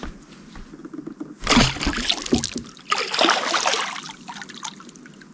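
A fish spear struck into the water with a sudden splash about two seconds in, followed about a second later by a longer stretch of splashing and trickling water.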